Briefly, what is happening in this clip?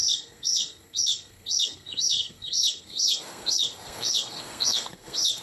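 Newly hatched Silkie chicks peeping.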